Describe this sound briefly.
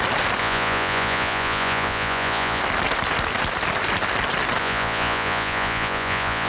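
Studio audience applauding, a dense, steady clapping that holds at full strength throughout.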